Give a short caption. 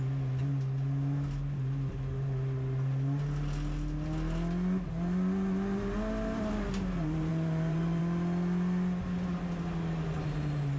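MINI race car's engine heard onboard at racing speed, loud and continuous. The engine note climbs and falls with the throttle.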